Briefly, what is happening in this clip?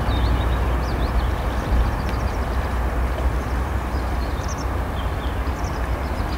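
Small birds chirping and singing in short trills over a steady rushing background.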